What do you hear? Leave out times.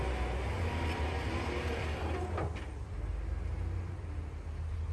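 Heavy diesel engines of a Shantui crawler bulldozer and dump trucks running with a steady low rumble.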